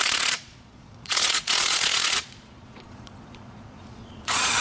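Cordless impact wrench hammering on a strut's top nut in short bursts, loosening it while the shock rod is held pushed down: one burst ends about half a second in, two more come close together after a second, and a short one comes near the end.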